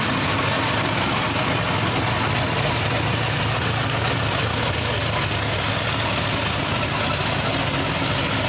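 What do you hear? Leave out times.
Chevrolet Caprice Brougham's swapped-in LSA supercharged 6.2-litre V8 running steadily.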